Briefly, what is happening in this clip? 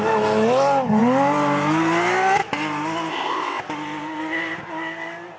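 Subaru Impreza rally cars driven hard, their turbocharged flat-four engines revving up and dropping back through gear changes, with sharp pops from the exhaust.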